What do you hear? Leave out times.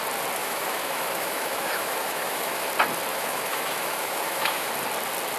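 Steady hiss of an Airbus A320 cockpit with its engines running, mixed with rain on the windscreen.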